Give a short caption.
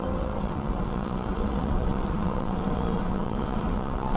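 Steady road noise inside a car's cabin at highway speed.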